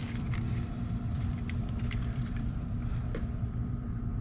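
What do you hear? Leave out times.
Small scattered clicks and handling noises from hands working speaker wires and a crossover box at the van door, over a steady low hum, with a few brief high chirps.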